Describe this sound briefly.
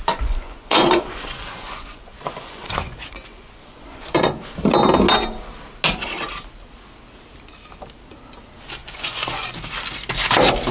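Metal fork scraping and clinking against the inside of a glass mason jar as bottled venison is dug out into a cast iron skillet, a string of light sharp clicks.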